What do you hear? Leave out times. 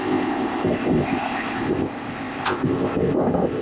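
Caterpillar 312B hydraulic excavator running under load as it digs, its diesel engine humming steadily.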